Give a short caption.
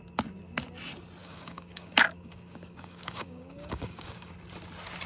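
Plastic bubble wrap crinkling and rustling as hands handle it and peel its tape open, with many sharp clicks and crackles throughout, a few of them much louder.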